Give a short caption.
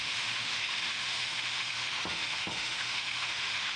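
Coated chicken pieces deep-frying in a pot of oil kept at medium heat: a loud, steady sizzle, with a few light taps here and there.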